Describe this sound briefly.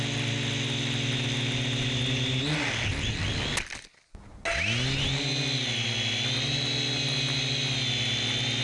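Syma X1 toy quadcopter's motors and propellers whining, picked up close by a camera strapped on top, the pitch wavering up and down with the throttle.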